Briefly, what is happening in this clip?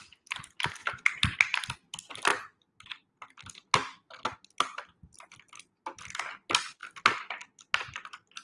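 Plastic toy packaging being handled and pulled open, a dense run of irregular crinkles, crackles and sharp clicks.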